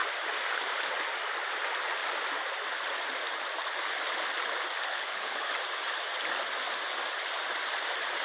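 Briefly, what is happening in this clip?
River water flowing, a steady even rushing with no breaks.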